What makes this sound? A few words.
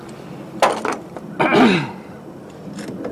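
cough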